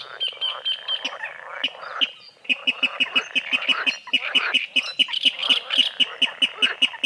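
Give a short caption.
Water rail calling: a long, rapid, even series of clipped, croaking notes, broken by a few short pauses.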